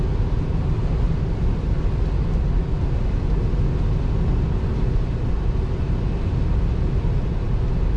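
Steady road noise inside the cabin of a Tesla Model 3 at about 72 mph on a rain-soaked highway: tyres running on wet pavement and rain on the car, an even rush with a deep rumble.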